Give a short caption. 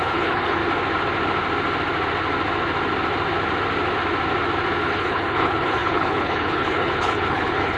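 A steady mechanical drone that holds the same level throughout, with a constant thin hum tone running through it.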